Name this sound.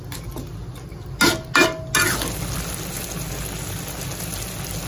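spatula in wok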